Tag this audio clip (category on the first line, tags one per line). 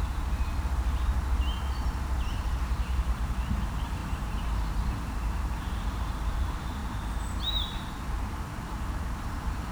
Soundscapes > Nature
raspberry-pi
natural-soundscape
soundscape
phenological-recording
nature
meadow
field-recording
alice-holt-forest